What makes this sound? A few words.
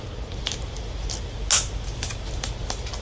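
shrink wrap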